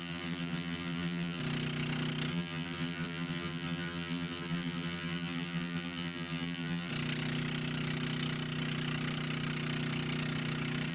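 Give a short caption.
Motorboat engine running steadily at speed, a constant low hum, with water rushing past the hull.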